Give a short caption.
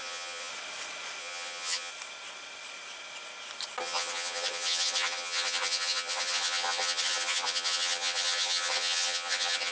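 A glue brush scrubbing wood glue across a plywood board: a scratchy rubbing in two long spells with a quieter pause between.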